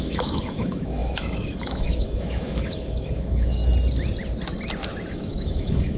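Wind rumbling on the microphone, with a few sharp clicks and faint bird chirps.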